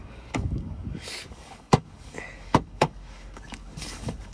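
Car door opened by its outside handle: a latch click near the start, then a few sharp clicks and knocks about two and three seconds in as the door swings open and someone gets in, with rustling between.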